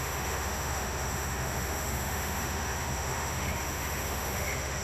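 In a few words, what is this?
river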